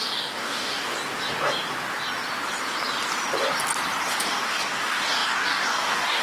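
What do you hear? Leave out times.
Outdoor birdsong: many small birds chirping over a steady background hiss.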